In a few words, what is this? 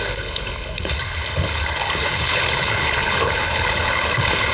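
owl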